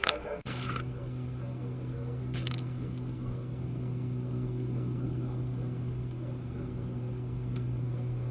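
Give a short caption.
Steady low hum.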